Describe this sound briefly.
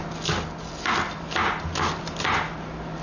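Chef's knife slicing green onion and green chili peppers on a cutting board.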